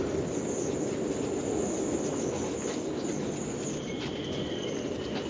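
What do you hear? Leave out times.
Storm-force wind blowing through a moored sailboat's rigging: a steady rushing noise with a high, wavering whistle that slowly slides down in pitch.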